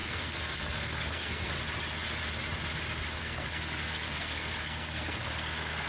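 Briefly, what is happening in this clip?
Massey Ferguson tractor engine running steadily while pulling a Standen Cyclone beet harvester.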